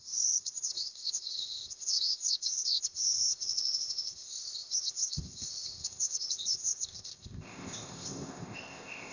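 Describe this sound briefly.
Small birds chirping and calling, with many short, repeated chirps over an outdoor background.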